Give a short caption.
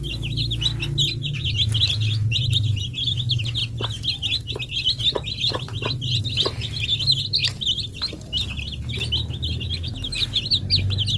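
Young chicks peeping nonstop, many short high chirps overlapping.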